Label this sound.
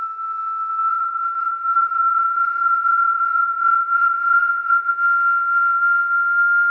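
whistling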